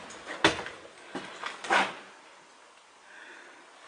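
A few sharp knocks and scuffs from someone moving through a debris-strewn room, the two loudest about half a second and two seconds in.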